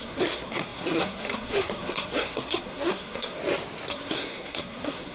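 A person chewing a crisp green onion thin cracker: faint, repeated crunches, about three a second.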